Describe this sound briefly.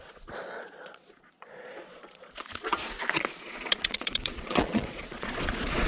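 Mountain bike ridden along a dirt forest singletrack: tyres rolling over the trail.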